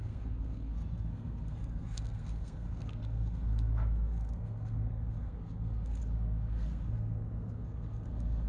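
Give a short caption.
Domestic cat purring close up: a low, continuous rumble that pulses on and off.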